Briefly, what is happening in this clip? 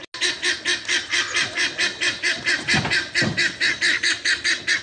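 Guineafowl calling.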